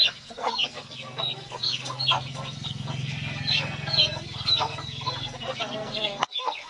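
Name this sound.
chicken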